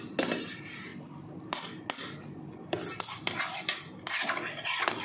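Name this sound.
spatula and pan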